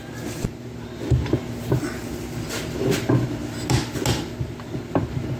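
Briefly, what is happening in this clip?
Irregular metal knocks and clicks as the Tremec TR3550 transmission's aluminium case and tail housing are handled and fitted together on a workbench: about a dozen sharp knocks.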